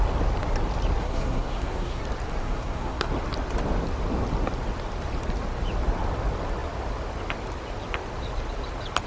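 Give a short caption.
Steady outdoor background hiss at a bald eagle's snowy nest, with scattered small ticks.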